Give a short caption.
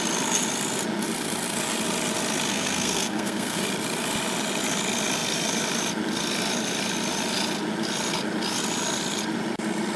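Wood lathe turning a segmented blank of glued pale and red wooden rings while a turning gouge cuts into it: a continuous rough scraping of steel on spinning wood, its high hiss dropping out briefly many times.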